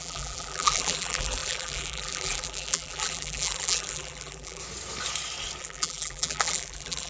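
Metal spoon stirring eggplant curry with freshly added yogurt in a stainless steel pot, the sauce sizzling in the hot oil, with scrapes and a few sharp clicks of the spoon against the pot, most of them near the end.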